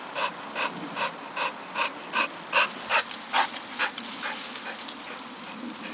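Bulldog (Olde English Bulldogge type) panting hard and rhythmically, about two and a half breaths a second, fading after about four seconds as the dog moves away.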